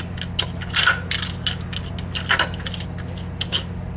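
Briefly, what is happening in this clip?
Ring video doorbell's microphone picking up close handling noise over its steady low hum.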